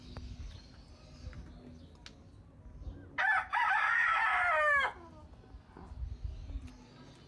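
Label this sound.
rooster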